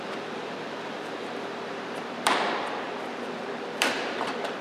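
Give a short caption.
Hard plastic knocks and clicks of a car headlight assembly being pushed and seated against the front body.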